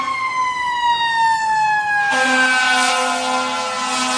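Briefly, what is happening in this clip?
Fire truck siren winding down, one long wail whose pitch falls slowly and steadily, with a low steady tone that breaks off and comes back a few times as the apparatus approaches.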